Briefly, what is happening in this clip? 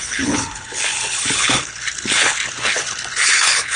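Fingertech Viper kit battlebot's electric drive motors whirring, with irregular scrapes and knocks as it shoves against another small robot on a hard floor.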